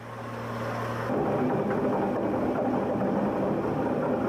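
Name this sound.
spice machine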